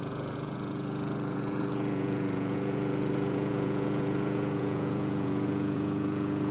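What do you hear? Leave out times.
Masport rotary lawn mower with a Briggs & Stratton four-stroke engine running steadily, its two-blade mulching cutter spinning under the deck.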